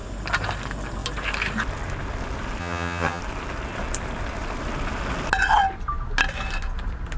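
Metal tongs and utensils clinking against a stainless steel pot and bowl as pasta with clams is stirred and dished up, over a steady low rumble. Scattered sharp clinks, the loudest cluster about five and a half seconds in.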